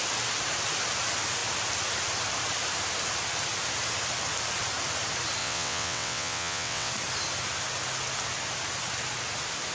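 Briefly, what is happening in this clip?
A loud, steady hiss of even noise with no calls in it.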